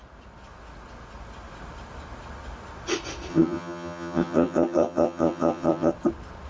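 A person laughing: a quick run of about a dozen short pitched "ha" pulses from a little past halfway in, after a short breathy sound about two and a half seconds in, over a faint low hum and hiss.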